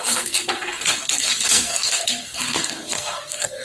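Plastic Ziploc bag crinkling and rustling in irregular crackles as cookies are put into it and it is handled, with one louder crackle a little before halfway.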